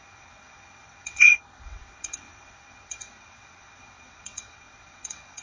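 Computer mouse button clicks: one sharp, louder click about a second in, then five faint double clicks, press and release, spaced about a second apart or less.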